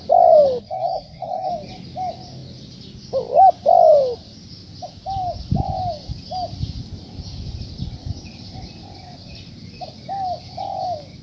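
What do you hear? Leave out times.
Spotted doves (tekukur) cooing: repeated short phrases of several coo notes, some loud and close, others softer in between.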